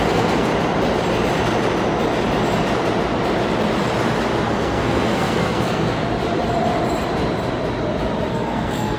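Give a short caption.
R160 New York City subway train coming along the track beside the platform.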